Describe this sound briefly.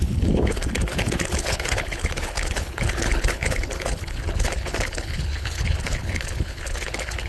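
Bicycle rolling over a gravel and dirt track: the tyres crunch with a dense, irregular patter of small clicks and rattles, over a low rumble of wind on the microphone.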